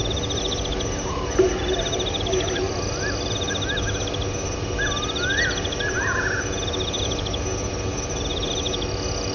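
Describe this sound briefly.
Night chorus of insects and frogs at a waterhole.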